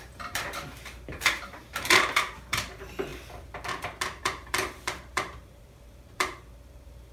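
Irregular clicks, knocks and clatter of a person climbing up and handling a ceiling fan, over a low steady hum. The knocking dies down about five and a half seconds in, with one more click shortly after.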